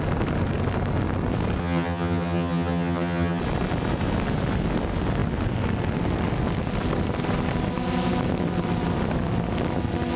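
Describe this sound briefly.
Multirotor camera drone's electric motors and propellers buzzing, with wind rushing over the microphone.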